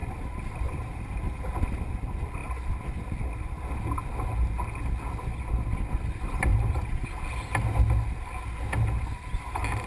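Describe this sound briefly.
Water rushing along the hull of a Melges 24 sailboat under way, with wind buffeting the microphone as a constant gusty low rumble.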